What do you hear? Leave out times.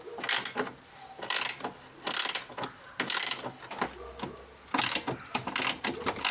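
Ratchet wrench clicking in quick uneven runs as the bolts of a BMW E39 front window regulator are turned, with knocks of metal parts inside the door.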